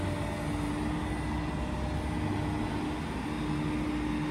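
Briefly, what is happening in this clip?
Yanmar YB451U mini excavator's four-cylinder diesel engine running steadily, with a whine that comes and goes in stretches as the boom and bucket are worked.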